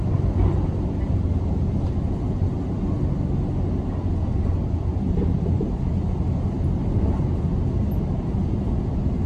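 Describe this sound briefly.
Steady low rumble of heavy demolition machinery, muffled by window glass, with no distinct impacts.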